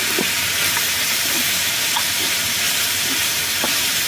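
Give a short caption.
Konjac noodles sizzling steadily as they stir-fry in an oiled pan.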